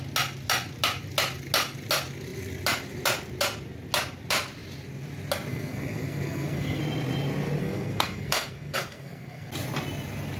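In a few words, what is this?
metal tapping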